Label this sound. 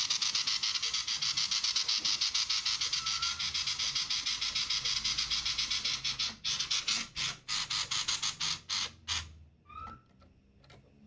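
common iora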